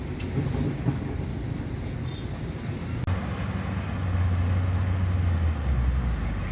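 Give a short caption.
Heavy diesel engines running steadily.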